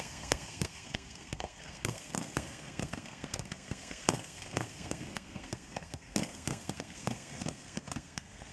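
Aerial fireworks going off: an irregular run of sharp bangs from bursting shells, roughly two a second, over a steady background rumble.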